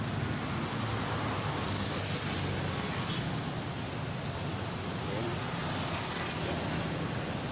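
Steady rush of swollen, fast-flowing floodwater pouring through a floodway past its gate piers, mixed with wind on the microphone; the hiss swells twice.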